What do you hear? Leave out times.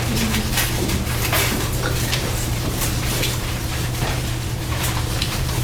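Scissors snipping paper and paper being handled, in many light, irregular clicks and rustles, over a steady low hum.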